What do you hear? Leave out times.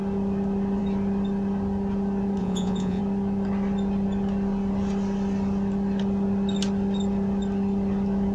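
A steady low hum, with faint scattered clicks and scratches from a soldering iron tip working the solder joints on the underside of a TV circuit board to desolder a resistor.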